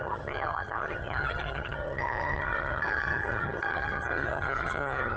bella centre copenhagen
arrest, filistine, COP15